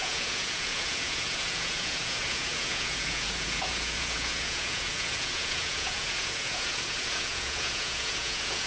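Chicken pieces sizzling steadily in hot oil in a nonstick frying pan over a high gas flame, the meat's released water now cooked off so it is frying rather than stewing.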